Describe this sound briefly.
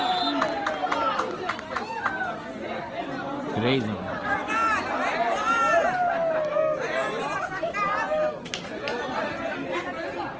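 Several voices of football players and onlookers calling out and chattering at once, overlapping one another.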